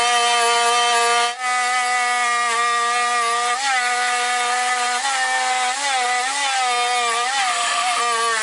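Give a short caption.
Homemade narrow-blade power saw running and cutting a circle out of a pine block, its motor pitch dipping now and then as the blade takes the load.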